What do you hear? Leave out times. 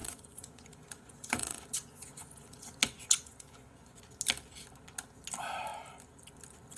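Eating sounds: a spoon tapping and scraping against bowls in scattered sharp clicks, with chewing in between.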